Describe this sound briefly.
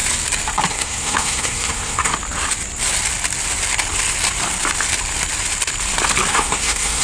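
Dry instant noodle cakes being broken apart by hand: a continuous crisp crackling and crunching of snapping noodles, mixed with the crinkle of plastic gloves and the plastic sheet.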